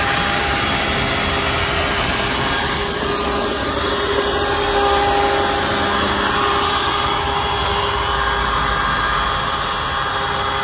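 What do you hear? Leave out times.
DeWalt 60-volt brushless battery chainsaw running steadily as its 16-inch bar cuts into a tree stump and its roots.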